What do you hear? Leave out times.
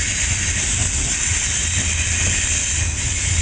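Freight train of open hopper cars rolling past on steel rails.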